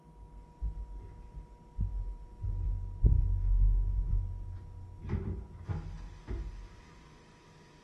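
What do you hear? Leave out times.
Irregular low thuds and knocks of someone moving about a kitchen and handling things on the worktop, in two spells.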